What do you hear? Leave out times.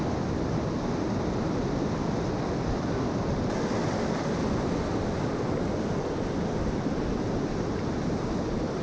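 Fast glacial meltwater river rushing steadily over stones, with wind buffeting the microphone.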